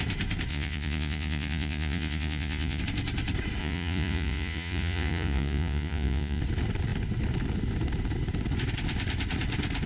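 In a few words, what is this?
machine gun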